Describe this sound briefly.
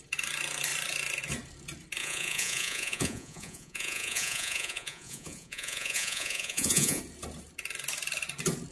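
SRAM Eagle 12-speed mountain bike drivetrain turned over by hand on a stand: the chain runs over the cassette and through the new rear derailleur's pulleys, with clicks as it shifts up and down the cogs.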